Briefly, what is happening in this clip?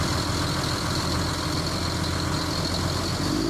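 Caterpillar D7R crawler dozer's diesel engine running steadily as the machine crawls slowly forward to load onto a lowbed trailer, with three faint knocks spread through.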